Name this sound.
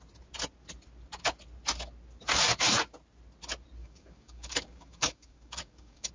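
knitting machine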